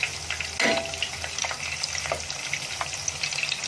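Spring rolls (lumpiang toge) sizzling and crackling in hot shallow oil, with a steady patter of small pops. About a second in, a metal spoon clinks once against the pan as the rolls are turned.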